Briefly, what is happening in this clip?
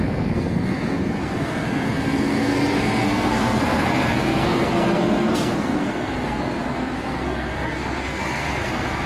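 Steady heavy road traffic at an intersection: diesel truck engines, including a tipper truck and trailer, pulling through among passing cars, with constant tyre and road noise.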